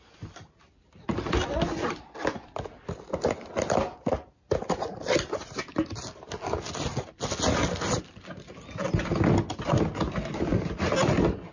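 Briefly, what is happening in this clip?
Plastic packaging crinkling and rustling while cardboard box flaps are handled during unpacking, with a few sharp knocks of items set down.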